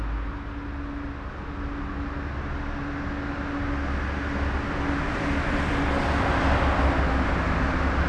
Meljski Hrib, Maribor, Slovenia - waiting for river gulls to give some voice
road and river sonic scape, Drava is very shallow and fast here, gulls find their standing stones here